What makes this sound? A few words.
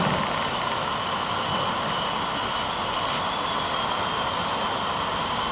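ambience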